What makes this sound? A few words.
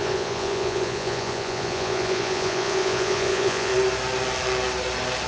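drone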